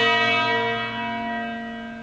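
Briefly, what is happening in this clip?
Church bells from a peal of eight in B-flat, cast by Pruneri in 1909 with three recast by Ottolina in 1948, swung and rung electrically under manual control.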